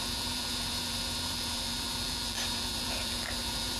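Steady faint electrical hum with a thin high whine over it, and a few faint soft ticks a little past the middle.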